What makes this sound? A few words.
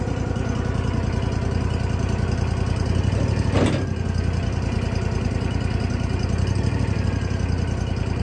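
sawmill engine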